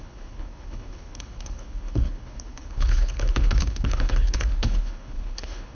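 Typing on a computer keyboard: scattered keystrokes, then a quick run of them lasting about two seconds near the middle, dying away a second before the end.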